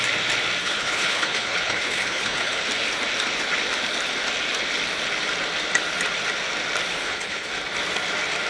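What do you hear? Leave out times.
N gauge model train running along the track, heard from a camera riding on it.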